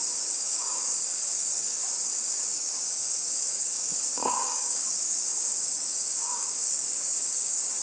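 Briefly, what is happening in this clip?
Steady high-pitched chorus of insects in summer vegetation, unbroken throughout.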